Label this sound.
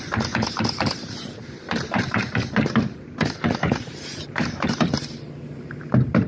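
nail gun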